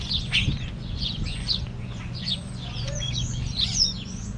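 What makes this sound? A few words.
birds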